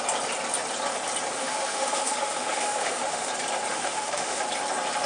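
Aquarium water trickling and splashing steadily, with many faint tiny bubbly ticks.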